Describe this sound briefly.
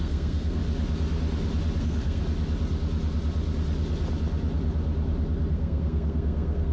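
A CF7 diesel locomotive's EMD 567 two-stroke V16 prime mover running steadily under load as it works up a grade, heard close up from the sand filler hatch.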